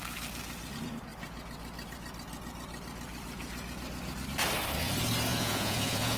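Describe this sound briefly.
Demolition derby car engine running and revving in repeated short bursts as the cars are moved.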